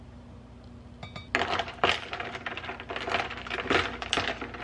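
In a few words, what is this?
ice clinking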